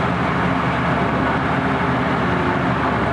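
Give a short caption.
Komatsu bulldozer's diesel engine running steadily while the machine works, heard from the operator's seat.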